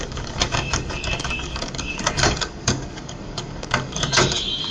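Screwdriver working a small screw out of an HP 540 laptop's metal LCD hinge: irregular sharp clicks and taps of metal on metal, with a couple of brief thin squeaks.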